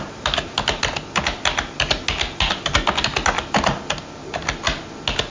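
Typing on a computer keyboard: a quick, irregular run of key clicks that stops shortly before the end.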